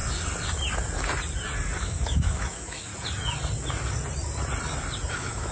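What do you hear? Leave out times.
Outdoor ambience: small birds chirping in short scattered calls over a steady low rumble.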